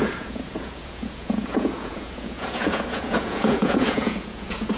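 Handling noise from an EVA plastic goose decoy and its plastic stake being fitted together: a sharp knock right at the start, then scattered faint taps, clicks and rubbing.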